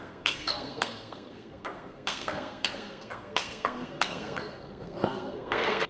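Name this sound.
table tennis ball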